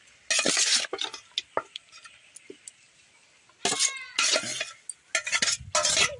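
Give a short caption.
A spoon clinking and scraping against a cooking pot as chicken pieces and potatoes are spooned in as a biryani layer, in several short bursts with quiet pauses between.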